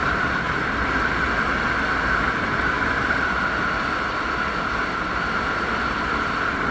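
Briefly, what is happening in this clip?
Steady wind rush and road noise from a riding motorcycle, with no clear engine note.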